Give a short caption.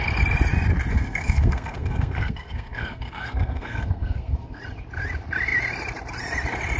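Radio-controlled stadium truck's 27-turn Axial electric motor and drivetrain whining, the pitch rising and falling again and again as the throttle is worked.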